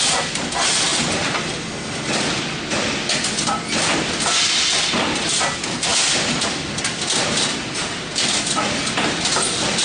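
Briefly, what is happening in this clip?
Cable tray rollforming machine running with a perforated steel strip feeding through its forming rollers: a continuous dense clatter of irregular metallic knocks.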